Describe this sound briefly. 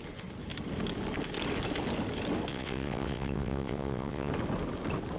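Wind buffeting the microphone while a Hyper Explorer mountain bike rolls along a dirt trail, its tyres crunching over pine needles. The bike clatters and knocks over bumps.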